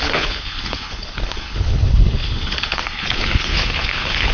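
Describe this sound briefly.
Mountain bike riding over a dirt forest trail.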